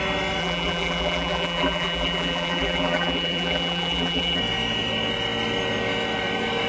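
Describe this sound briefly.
Tracked asphalt paver running steadily at close range while laying asphalt: a diesel engine drone with a steady high whine over it.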